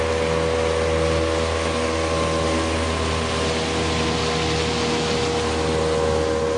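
Outboard motor running steadily at speed, with a rush of water from the boat's wake. The engine note holds one pitch throughout.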